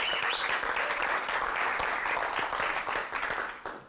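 Studio audience applauding, dense clapping that dies away near the end.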